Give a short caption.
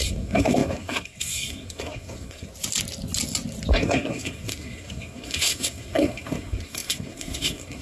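Small red onions being cut by hand on a curved sickle blade, the slices dropping onto a steel plate: irregular crisp cuts and light clinks, a few louder ones ringing briefly on the metal.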